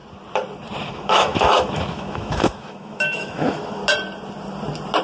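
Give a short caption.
A spatula stirring instant noodles in water in an aluminium pot, knocking and scraping against the pot's sides in irregular clacks, some with a brief metallic ring, over a low steady hum.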